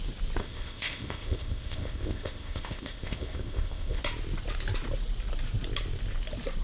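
White-lipped peccaries feeding on fruit and moving through leaf litter: scattered sharp cracks, crunches and rustles, the loudest about a second in, over a steady high-pitched whine.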